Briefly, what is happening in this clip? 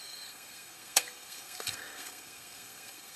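Simplex 4904-9301 sync strobe on steady power: four sharp clicks at uneven intervals and a faint high-pitched whine that comes and goes, from its flash circuit. This sync model does not flash properly without an interrupted current.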